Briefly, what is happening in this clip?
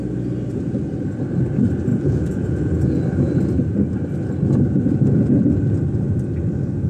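A car driving on city streets: a steady low engine and road rumble.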